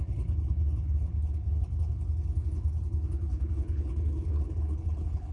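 Cammed 370 ci LS V8 running at a steady engine speed through long-tube headers and a dual 3-inch exhaust. It makes a loud, steady low drone with no revving.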